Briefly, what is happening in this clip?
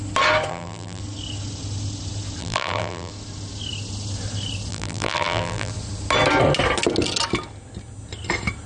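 Hammer blows on the hub and brake rotor of a Dana 60 kingpin front axle, knocking the hub off the spindle. The metal rings after each strike.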